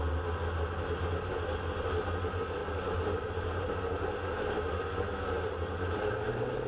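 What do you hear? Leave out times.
DJI Phantom quadcopter's motors and propellers buzzing steadily, picked up by the camera mounted on the drone.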